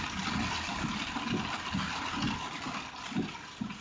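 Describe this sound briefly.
Heavy rain hitting a car's roof and windshield, heard from inside the moving car.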